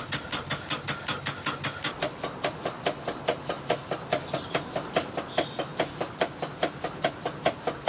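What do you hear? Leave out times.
Rob Roy vertical model steam engine running steadily on compressed air.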